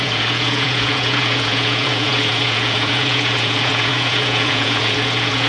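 Pieces of flathead catfish belly sizzling steadily in a pan of hot oil on a gas stove, with a steady low hum underneath.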